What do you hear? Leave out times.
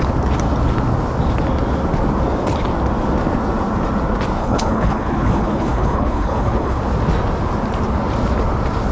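Footsteps on a rocky dirt trail, with scattered short ticks of stones and gravel underfoot, over a steady low rumble.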